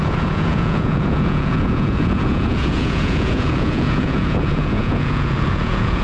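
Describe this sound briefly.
Motorcycle engine running steadily on the move, a low hum under a loud, even rush of noise.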